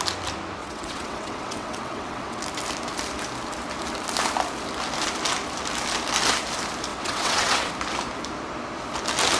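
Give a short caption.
Thick clear plastic bag crinkling and crackling in irregular handfuls as it is pulled off a new automatic transmission.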